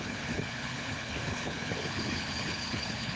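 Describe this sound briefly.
Passenger coaches of an Intercity train rolling past along the platform: a steady rush and rumble of wheels on the rails.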